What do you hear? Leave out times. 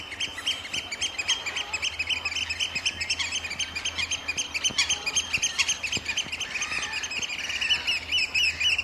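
Eurasian oystercatchers in a piping display: a long, fast trill of shrill piping notes that carries on with only brief lulls.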